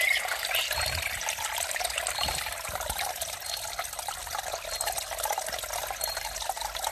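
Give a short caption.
Shallow water trickling steadily.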